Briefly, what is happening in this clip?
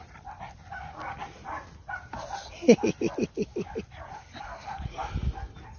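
Small dogs at play, with faint whimpers and snuffles.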